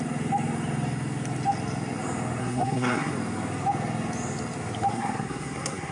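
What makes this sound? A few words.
bird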